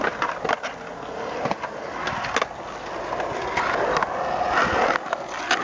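Skateboard rolling on concrete: the steady noise of the wheels on the bowl's surface, broken by several sharp clacks of the board.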